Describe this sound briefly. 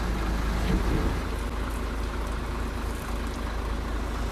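Isuzu Giga FVZ self-loader truck's diesel engine running steadily.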